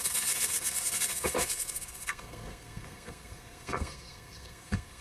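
Small foam roller rolled quickly back and forth over plywood boards, spreading a black coating: a fast, scratchy, rhythmic rasp with a sharp knock about one and a half seconds in. It stops shortly after, and two faint knocks follow.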